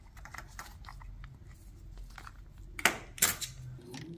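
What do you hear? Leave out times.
Small plastic parts of a motorcycle turn-signal mount clicking, tapping and rubbing as they are handled and pressed into a metal bracket.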